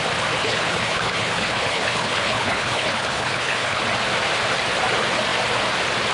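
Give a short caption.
Shallow water lapping and trickling over a pebble bed: a steady wash of water noise with a few small ticks of moving stones or droplets.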